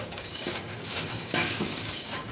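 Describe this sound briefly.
Metal scrap and swarf clattering and clinking as it is scraped and raked out with a hand tool, in a dense, irregular run of strokes.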